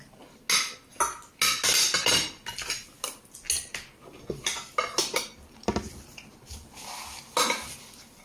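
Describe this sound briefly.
Metal fork and spoon clinking and scraping against a plate as food is eaten: irregular sharp taps.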